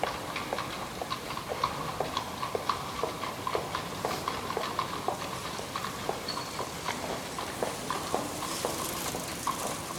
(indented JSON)
{
  "title": "church bells, Salzburg, Austria - church bells",
  "date": "2012-11-13 12:19:00",
  "description": "firstly church bells from surrounding churches ring followed by the church bell of the dome",
  "latitude": "47.80",
  "longitude": "13.04",
  "altitude": "432",
  "timezone": "Europe/Vienna"
}